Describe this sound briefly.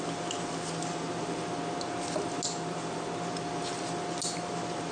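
Small metal parts of a pressure washer pump's unloader valve clicking lightly as the spring and plunger are fitted into the valve body by hand, about six separate clicks. A steady hum runs underneath.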